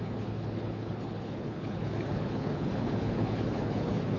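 Steady low hum with an even hiss, unchanging throughout.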